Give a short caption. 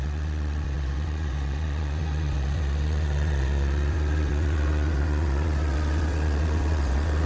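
JCB skid steer's diesel engine running steadily as the machine drives along.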